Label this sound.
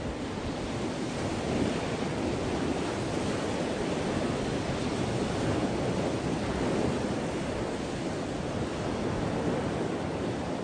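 ocean waves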